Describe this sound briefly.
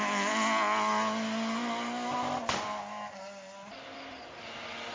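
Rally cars passing one after another at speed, each engine note climbing and falling with throttle and gear changes; among them a Subaru Impreza and a Renault Clio.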